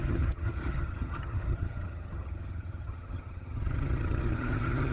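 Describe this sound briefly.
ATV engine running under load, revving up and easing off again and again over the dirt trail, with the machine clattering and knocking over the bumps.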